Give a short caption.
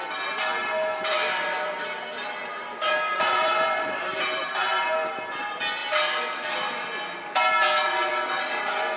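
Church tower bells swung in full rotation, several bells pealing together in a continuous festive peal of overlapping clangs.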